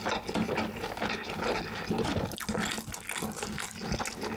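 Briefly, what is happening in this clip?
Close-miked eating sounds.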